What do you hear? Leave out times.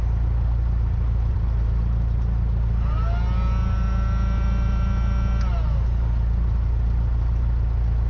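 A single-engine light plane's piston engine and propeller, heard from inside the cockpit: it runs steadily at low power.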